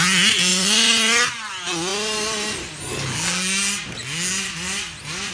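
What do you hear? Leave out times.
Large-scale radio-controlled off-road cars driving on grass, their motors revving up and falling back again and again as they accelerate and slow, with rough tyre and ground noise underneath.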